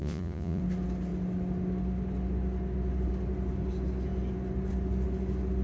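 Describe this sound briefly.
On board a Class 180 diesel multiple unit running along the line, with a steady hum and a few sharp clicks.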